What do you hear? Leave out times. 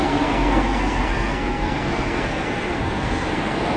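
Road traffic on a town street.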